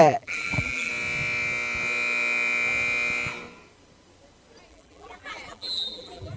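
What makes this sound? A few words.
scoreboard horn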